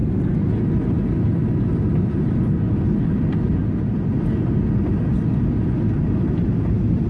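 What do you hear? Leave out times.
Steady roar of engine and airflow noise heard inside the cabin of a Boeing 737 on approach with its flaps extended. The noise briefly dips.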